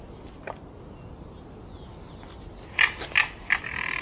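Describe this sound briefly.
Crested caracara calling with its head thrown back.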